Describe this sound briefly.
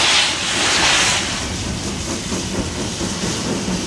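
HG 3/4 steam locomotive pulling away.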